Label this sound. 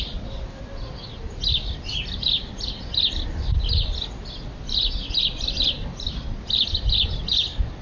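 bird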